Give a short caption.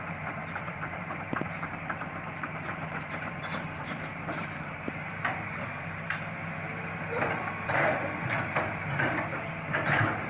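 Hitachi Zaxis 210LC long-arm excavator's diesel engine running steadily as the machine works.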